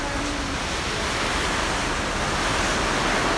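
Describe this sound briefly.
Steady rush of open sea and wind heard from the deck of a moving ferry, with wind buffeting the microphone.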